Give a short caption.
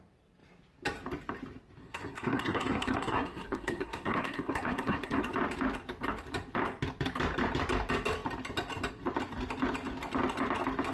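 Wire hand whisk beating a cream in a small stainless steel saucepan: a fast, steady rattle of the wires against the pan, broken by a few short pauses. A brief clatter comes just before the whisking starts.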